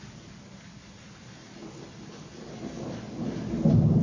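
Steady rain hiss, then a rumble of thunder building from about three seconds in and loud near the end.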